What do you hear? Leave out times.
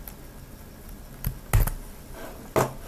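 A few separate sharp clicks of computer keyboard keys being pressed.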